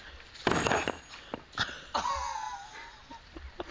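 A sledgehammer strikes a cinder-block wall with a sharp crack and a faint metallic ring about a second in, followed by a smaller knock. After that comes a short, wavering vocal sound, like a grunt or cough.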